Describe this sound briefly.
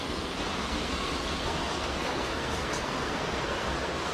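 Steady, even rush of falling water in a mountain gorge stream.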